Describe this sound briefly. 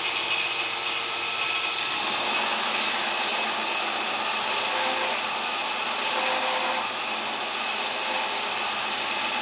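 Variable-speed belt grinder running.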